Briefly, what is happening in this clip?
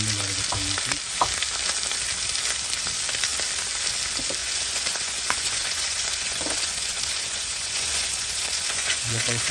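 Chunks of fatty pork belly sizzling in hot fat in a black wok: a steady hiss with scattered pops and crackles.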